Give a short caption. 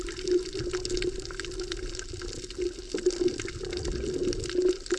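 Underwater sound from a camera submerged over a coral reef: a steady muffled wash of water with a constant fine crackle of tiny clicks.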